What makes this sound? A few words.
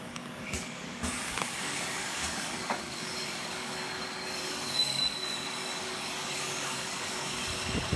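seam welder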